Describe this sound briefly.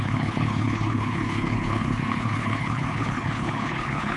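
2012 Triumph Daytona 675's inline three-cylinder engine idling steadily through a Jardine aftermarket exhaust.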